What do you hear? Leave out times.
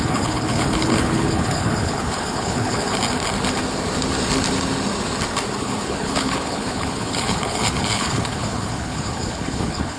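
A bicycle riding on wet city pavement, heard from a handlebar mount: a steady rumble of wind and tyres with frequent small knocks and rattles from bumps in the road.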